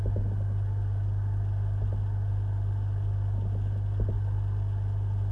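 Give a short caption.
Steady low hum from aquarium equipment, with a few soft knocks now and then.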